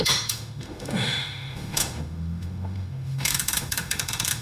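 Hand ratchet wrench clicking: a few scattered metal clicks and a scrape, then a quick run of about a dozen clicks near the end as the handle is swung back.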